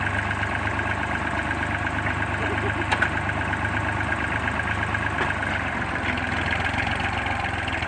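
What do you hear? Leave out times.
Small tractor's diesel engine running steadily at low revs as it pulls a weighted cultivator frame through crop stubble.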